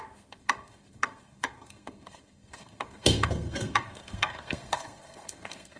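Ratchet wrench clicking, one click about every half second, as the 17 mm filler plug on an ATV's front differential is loosened; the clicks pause briefly around a louder bump about three seconds in.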